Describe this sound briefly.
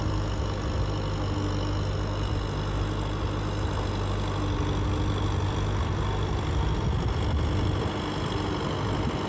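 Kubota M6040SU tractor's four-cylinder diesel engine running steadily under load while it pulls a disc harrow through a wet paddy field.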